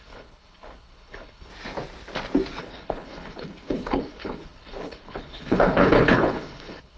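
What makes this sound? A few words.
door knock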